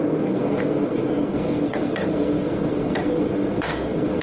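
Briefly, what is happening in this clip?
Hand hammer striking red-hot rebar on a steel anvil, drawing the bar out.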